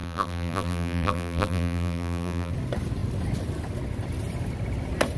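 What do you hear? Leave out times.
Meat cleaver chopping roast poultry on a thick round wooden chopping block.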